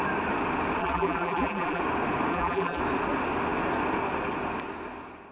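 Northern diesel multiple unit moving along the platform, a steady engine and wheel noise that fades out about four and a half seconds in.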